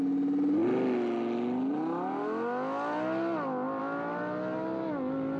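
A car engine accelerating hard through the gears: its pitch climbs, drops briefly at a shift about three seconds in, climbs again and drops once more near the end.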